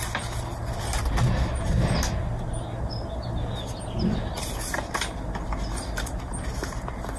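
Pages of a hardcover picture book being turned and handled: scattered soft paper rustles and taps over a faint steady low hum, with a few faint bird chirps.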